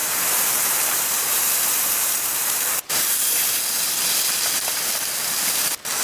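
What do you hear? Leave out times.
Steady hiss of light rain on a tent mixed with pork sizzling in a small pan on a gas canister camp stove.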